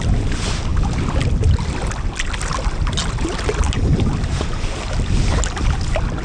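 Wind buffeting the microphone as a steady, uneven low rumble, with scattered small clicks over it.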